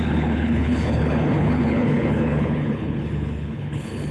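Passenger train coaches rolling past close by with a steady rumble of wheels on rail. The noise eases away near the end as the last coach clears the crossing.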